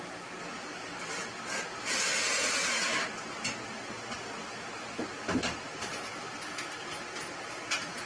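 Plywood cabinet parts being handled: a scraping rush lasting about a second, then a sharp knock about five and a half seconds in and a few light clicks, over a steady fan hum.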